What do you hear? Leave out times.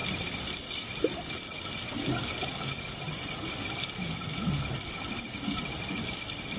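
Scuba diver's breathing heard underwater.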